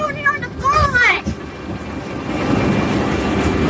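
A young rider's high voice calls out in rising-and-falling cries during the first second and a half. Then a roller coaster train's rolling rumble grows steadily louder.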